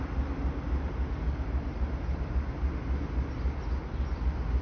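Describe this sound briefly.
Freight train's cars rolling slowly along the track.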